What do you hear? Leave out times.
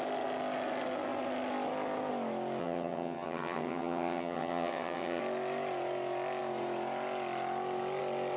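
Mud trucks' engines running hard at high revs while plowing through a mud pit, the pitch dipping sharply and climbing back several times.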